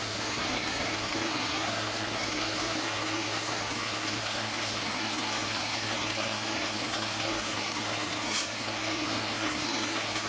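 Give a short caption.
Diesel farm-machinery engine idling steadily.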